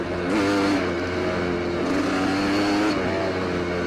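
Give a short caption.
Kawasaki KDX200 two-stroke single-cylinder dirt bike engine being ridden.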